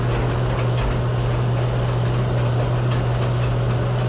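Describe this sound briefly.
Farm tractor engine running steadily at a constant speed as the tractor pulls across a tilled field, one even low drone with a rattly, noisy layer over it.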